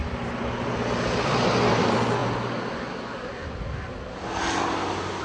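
A motor vehicle passing, its noise swelling to a peak about one and a half seconds in and fading, over a steady low engine hum; a second, shorter swell comes about four and a half seconds in.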